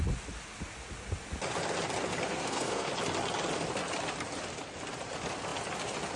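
Hail pelting a patio slab and lawn: a dense, steady clatter of countless small hailstone hits, starting suddenly after a few low thumps in the first second and a half.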